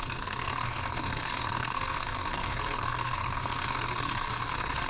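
Small electric motor of a 3D-printed mini Thunderbolt siren's rotator switching on and running steadily, turning the siren head through a belt and pulley: a steady whir over a low hum. The freshly repaired rotator is working.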